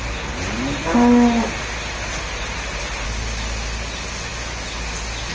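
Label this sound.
cow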